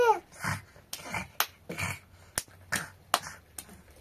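A brief whine at the very start, then a run of sharp, irregular scrapes and clinks of a utensil inside a metal teapot, roughly two or three a second.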